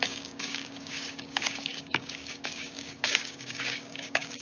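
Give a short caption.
Hands squishing and kneading raw chicken pieces through a wet yogurt-and-spice marinade in a plastic bowl.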